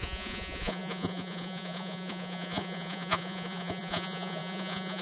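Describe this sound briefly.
Sliced mushrooms, zucchini and red bell pepper sizzling steadily in a frying pan, with a few light clicks of kitchen tongs as the slices are turned.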